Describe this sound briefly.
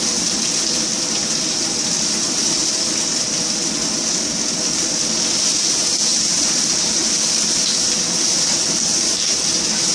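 Garlic and white onions sizzling in hot coconut oil in a frying pan, a steady hiss.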